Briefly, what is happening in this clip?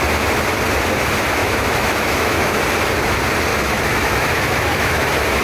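Steady rush of falling water from the nearby waterfalls: an even hiss with a low, uneven rumble underneath.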